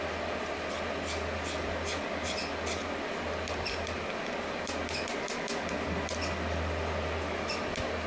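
Scattered small sharp clicks and taps from hands handling a small black stone and a small object against a palm and forearm, most of them from about four and a half seconds in, over a steady low hum.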